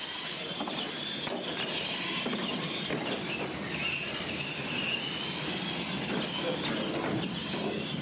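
Radio-controlled monster trucks racing across a concrete floor: a high, slightly wavering whine from the motors and gears over a steady rattling hiss of tyres and drivetrain, starting suddenly as they launch.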